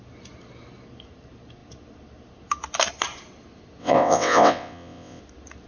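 Small cosmetics such as a lipstick tube handled on a tabletop: a few sharp clicks about three seconds in, then a short clatter and rustle about a second later as items are put down and picked up.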